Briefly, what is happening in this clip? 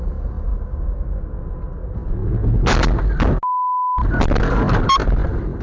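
Steady road and engine rumble inside a moving car.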